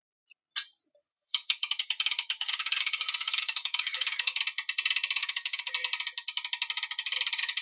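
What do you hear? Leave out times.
Hand winch of a homemade mini forklift being cranked.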